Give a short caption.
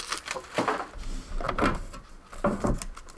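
Clear plastic shrink wrap crinkling and tearing as a sealed trading-card box is unwrapped, with irregular rustles and light taps as the box and a foil card pack are handled.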